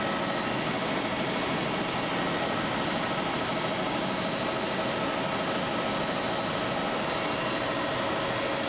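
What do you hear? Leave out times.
Helicopter engine and rotor noise heard inside the cabin in flight: a loud, steady drone with a constant whine running through it.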